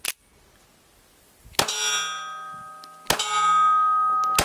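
Ruger LCP Max .380 ACP pistol fired three times, about a second and a half apart, each shot followed by a steel plate target ringing for more than a second. A short sharp knock comes just after the start.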